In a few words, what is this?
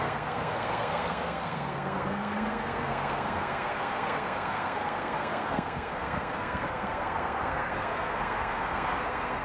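siren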